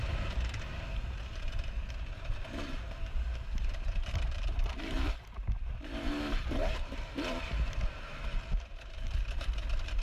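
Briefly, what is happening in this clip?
Beta 300 RR two-stroke enduro motorcycle engine under way off-road, its pitch rising and falling again and again as the throttle is worked, heard from the handlebar-mounted camera.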